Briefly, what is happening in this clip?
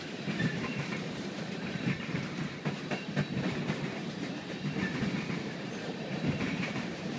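BNSF diesel freight locomotives pass close by with a steady engine drone.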